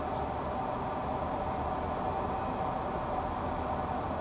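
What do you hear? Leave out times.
Steady cockpit noise of an Embraer 175 descending on approach: an even rush of airflow over the flight deck with a constant hum underneath.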